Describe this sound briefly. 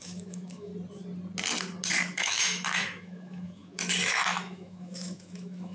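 Steel spoon scraping ground okra chutney out of a stone mortar, in several runs of quick strokes. A steady low hum runs beneath.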